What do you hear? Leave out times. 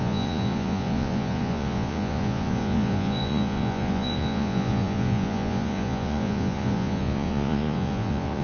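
Carrier floor-standing air conditioner indoor unit running with a steady fan hum.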